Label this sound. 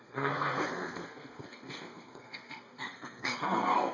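dog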